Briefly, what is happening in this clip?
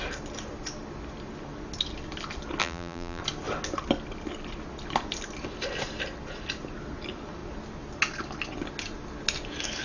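Close-miked chewing of braised chicken feet: wet, sticky mouth sounds broken by scattered sharp little clicks and crunches as skin and cartilage are bitten off the bones.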